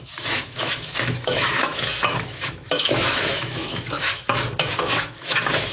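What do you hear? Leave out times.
A wooden spoon stirring rice frying in an aluminium pot, with repeated scrapes and knocks against the pot's sides and bottom.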